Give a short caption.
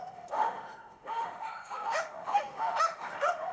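A crowd of dogs barking and yipping together, many calls overlapping, with two abrupt breaks in the background sound.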